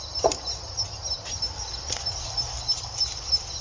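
An insect chirping in a steady, even high-pitched pulse, about four pulses a second, over a low rumble of wind. A short, louder sound comes about half a second in.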